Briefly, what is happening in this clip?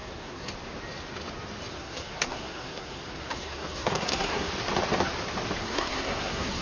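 Steady rain hiss.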